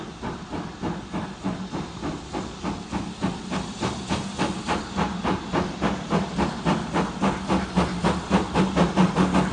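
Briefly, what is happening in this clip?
Two steam locomotives working hard together, their exhaust beats chuffing rapidly and growing louder as they come closer.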